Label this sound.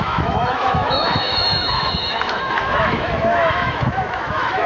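crowd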